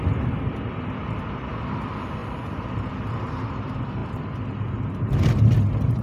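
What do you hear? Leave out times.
Road and engine noise heard from inside a moving car: a steady low rumble.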